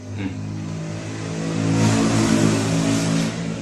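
A motor vehicle's engine passing by, growing louder to a peak about two seconds in and then fading away.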